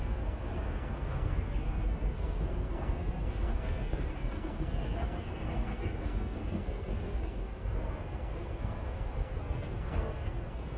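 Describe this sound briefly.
Freight train of enclosed autorack cars rolling past: a steady rumble of steel wheels on rail.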